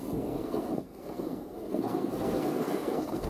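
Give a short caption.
Snowboard sliding and scraping over snow during a run, with wind rushing over the microphone.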